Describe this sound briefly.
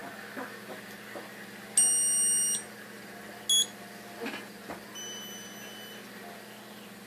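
Dental LED curing light beeping while it cures the bridge's bonding resin.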